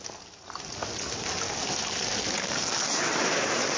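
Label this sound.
bicycle tyres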